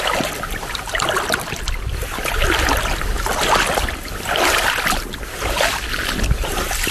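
River water lapping and splashing close to the microphone in irregular surges, with a low rumble of wind on the microphone that grows near the end.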